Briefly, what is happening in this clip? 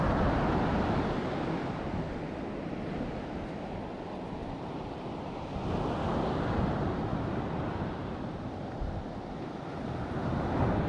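Ocean surf breaking and washing up a sandy beach.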